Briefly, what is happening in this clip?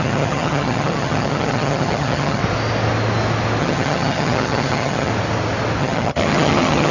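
Choppy sea and waves rushing, with wind on the microphone.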